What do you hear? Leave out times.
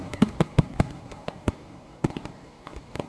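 Aerial fireworks shells bursting in quick succession: many sharp bangs and crackles coming close together at an irregular pace.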